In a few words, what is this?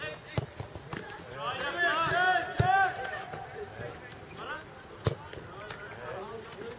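football kick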